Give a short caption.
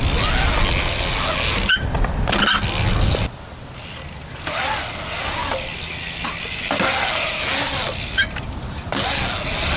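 BMX bike riding on a concrete skatepark: tyres rolling on the concrete, with several sharp knocks from landings and the bike striking the ramps.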